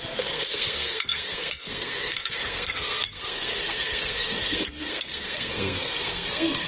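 Onions and tomatoes frying in a metal pot with a steady sizzle, broken by about seven sharp clicks of metal utensils against the pot and plate.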